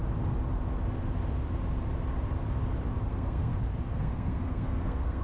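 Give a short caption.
A car driving along a road: a steady low rumble of tyres and engine with a faint, steady engine hum.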